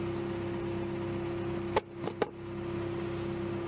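Steady machine hum at one fixed pitch, like an engine running, with two sharp knocks about two seconds in, under half a second apart.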